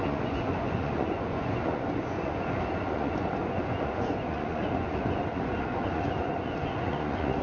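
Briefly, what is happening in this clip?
JR East 205 series electric train running at speed, heard inside the front car behind the driver's cab: a steady rumble of wheels on rail with faint high tones held steadily above it.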